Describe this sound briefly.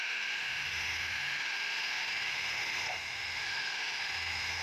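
Handheld electric rotary car polisher running steadily with its buffing pad pressed on the car's painted hood, a high motor whine over a wavering low hum, during a rough cutting pass to take out light scratches.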